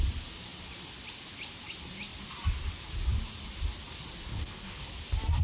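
Outdoor garden ambience: irregular low rumbles and thumps on the microphone, a few faint high bird-like chirps about one and a half seconds in, and a faint high insect pulsing at about three beats a second that stops near the end.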